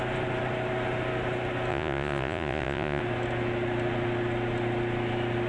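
Car engine running steadily at cruising speed with tyre and wind noise, heard from inside the car; a held whine changes pitch slightly a couple of times.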